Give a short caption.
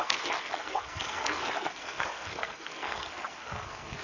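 Lake water lapping and splashing in small waves, a steady wash full of little splashes.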